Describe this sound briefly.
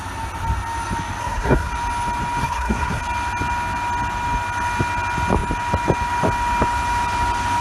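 Class 59 diesel locomotive hauling a train of hopper wagons slowly through the station under power.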